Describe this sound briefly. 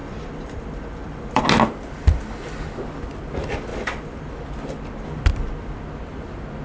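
A few scattered sharp clicks and taps.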